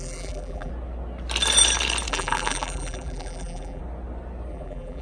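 Dry dog kibble poured from a scoop into a dog bowl: a clattering rattle of hard pellets hitting the bowl and each other. It starts about a second in, is loudest at once, and tails off over about two seconds.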